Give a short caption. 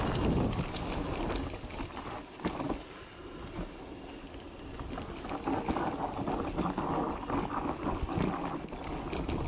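Mountain bike descending a dirt singletrack: wind rushes over the GoPro Hero 8's microphone while the tyres roll over the dirt and the bike rattles and clatters on the bumps. The loudness swells and drops with the riding.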